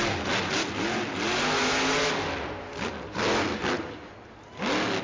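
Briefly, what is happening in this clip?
Monster truck engine revving hard in repeated surges, its pitch climbing and dropping again and again over a loud rumble.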